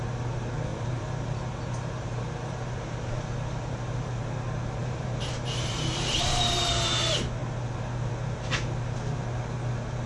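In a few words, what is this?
drill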